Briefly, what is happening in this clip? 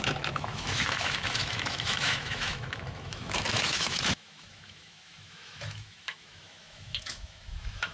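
Wind rumbling on the microphone.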